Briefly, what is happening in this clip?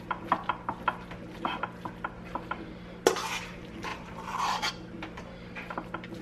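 A spoon clinking and scraping against a bowl and a glass loaf pan as raw ground-beef meatloaf mix is scooped out.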